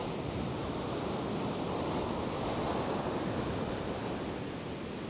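Sea surf washing onto a sandy beach, a steady rushing noise, with wind on the microphone.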